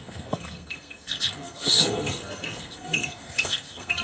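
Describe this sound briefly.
A young female buffalo moving about in its stall.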